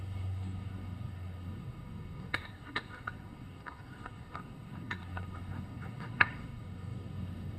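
Steel bucket lifters being set by hand into the lifter bores of a Subaru EJ25 aluminium cylinder head: a string of light metallic clicks and clinks starting about two and a half seconds in, the loudest about six seconds in. A steady low hum runs underneath.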